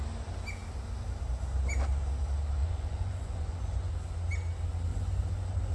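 A low, steady rumble that grows a little louder about one and a half seconds in, with three short sharp ticks about a half, two and four and a half seconds in.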